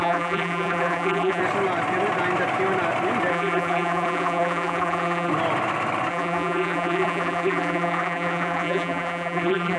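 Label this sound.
welding machine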